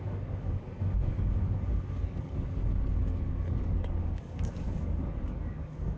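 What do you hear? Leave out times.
Road noise inside a moving car's cabin: a steady low drone of engine and tyres on the highway.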